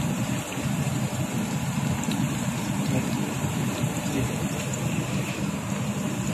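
Chopped onion and garlic sizzling steadily in oil in a frying pan.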